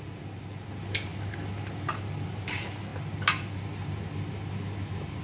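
A few faint, short clicks and light knocks of kitchen dishes and utensils being handled, about one a second, over a steady low hum.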